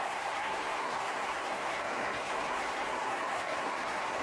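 Steady applause from a television studio audience.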